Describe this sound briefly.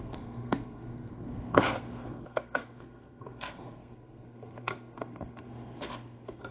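Plastic LEGO pieces clattering and clicking as they are picked out and pressed onto a build.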